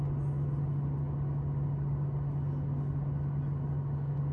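Steady cabin drone of a Boeing 737-800 in flight: its CFM56 turbofan engines and rushing airflow, with a strong low hum held at one pitch.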